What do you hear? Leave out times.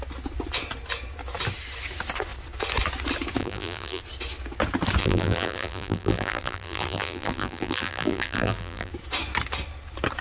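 Baby chinchillas scampering about a playpen: scattered light pattering and scrabbling of small paws, with a brief scuffle and a few sharper knocks.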